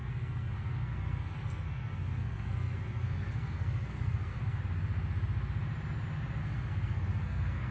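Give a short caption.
Diesel locomotives of an approaching freight train: a low, steady engine drone that slowly grows louder.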